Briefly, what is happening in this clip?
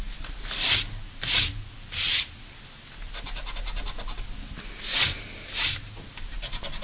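Eraser rubbing pencil marks off watercolor paper in quick back-and-forth strokes, in two bouts, with several short, louder swishes between them.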